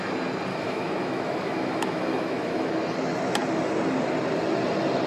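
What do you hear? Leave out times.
Steady rushing jet engine noise of aircraft at an airport, with a few faint clicks scattered through it.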